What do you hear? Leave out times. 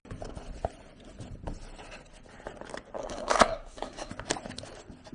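Cardboard puzzle box being handled and opened, its tuck flap pulled out and the box pulled apart.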